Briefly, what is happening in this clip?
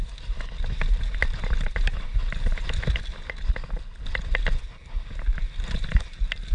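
Onboard sound of a YT Industries Capra CF full-suspension mountain bike descending a dirt forest trail at speed: heavy wind rumble on the camera microphone, tyres on dirt and leaves, and a steady stream of rattles and knocks from the bike over rough ground.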